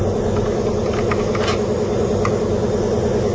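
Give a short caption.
A steady low mechanical hum runs throughout, with scattered light clicks and taps as hands handle the plastic intake manifold and wiring in the engine bay.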